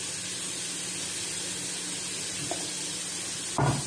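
A steady hiss, with one sharp knock near the end as a kitchen utensil or cup is knocked against the bowl or worktop while water is being sprinkled onto couscous.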